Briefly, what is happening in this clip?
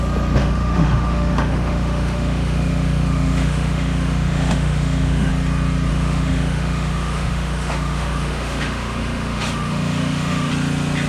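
An engine runs steadily in the background.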